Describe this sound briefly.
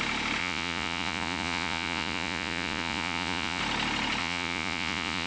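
Kubota D722 three-cylinder diesel in a Kubota TG1860 riding mower running steadily, warming up just after a cold start.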